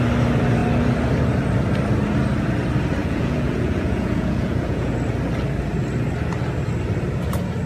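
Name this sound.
engine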